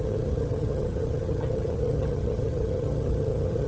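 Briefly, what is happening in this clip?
Vehicle engine idling, a steady low rumble with a constant hum, heard from inside the cab.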